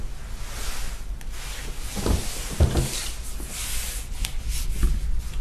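Hands sliding and rubbing over a sheet of paper on a table, a papery rustle that comes and goes in several swells, with a few light clicks about three-quarters of the way through.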